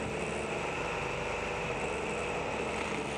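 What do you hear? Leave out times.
Stump grinder's engine running steadily at working speed while its spinning cutter wheel grinds into a tree stump.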